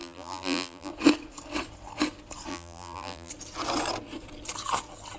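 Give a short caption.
Thick freezer frost crunching as it is scraped and broken off in chunks: a dense run of irregular crunches.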